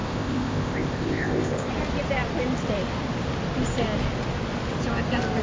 neoscenes: sitting by the bridge
CO, USA, 25 September